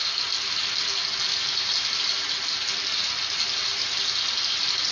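Steady background hiss with faint crackling and a low hum: room tone, with no distinct event.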